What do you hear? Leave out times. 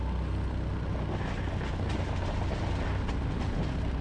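Plow truck running steadily while pushing snow, heard from inside the cab.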